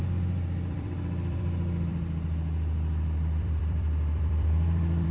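Vehicle engine and road rumble heard from inside the cab while driving, a steady low drone that swells slightly a little before the end.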